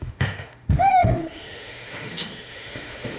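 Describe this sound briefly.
Young children's voices: short exclamations and giggles.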